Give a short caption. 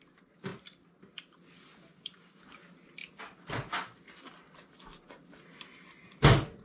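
Scattered clicks and knocks of a metal fork and mussel shells against a glass baking dish.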